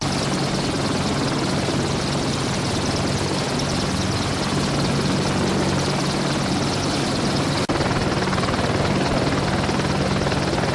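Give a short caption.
AH-64 Apache helicopter running on the ground with its rotors turning: the twin turboshaft engines and rotor blades make a steady, loud drone with a high turbine whine over it.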